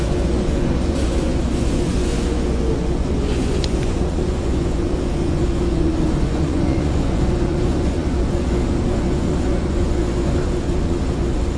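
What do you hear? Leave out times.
Electric train heard from inside the carriage, which the uploader takes for a JNR-built 413 series with resistance control, slowing down.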